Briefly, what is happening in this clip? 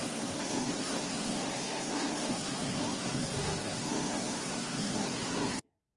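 Pressure washer running and spraying water into a car's wheel arch, a steady motor-pump hum under the hiss of the spray.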